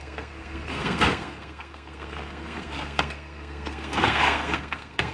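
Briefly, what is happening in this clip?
Hydraulic orange-peel grapple crushing and tearing a car's body.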